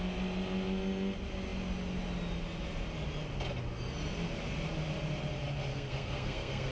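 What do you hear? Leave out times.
VW Fun Cup race car's engine heard from inside the cockpit at racing speed, revving up through the gears: its pitch climbs, drops back at each upshift and climbs again.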